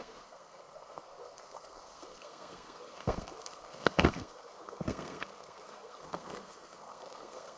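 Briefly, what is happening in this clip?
A creek running steadily.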